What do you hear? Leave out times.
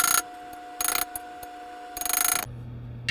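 Ball-peen hammer tapping a socket to drive a needle bearing into a through-bore in a cast transaxle case, a Wheel Horse 8-speed.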